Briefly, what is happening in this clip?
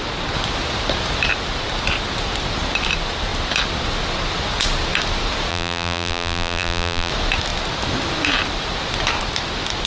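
Wood fire crackling and popping under a cast-iron skillet, with scattered sharp pops over a steady hiss and now and then a louder knock.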